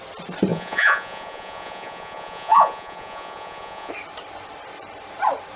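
Three short, sharp yelps a couple of seconds apart, with a fainter one between the last two.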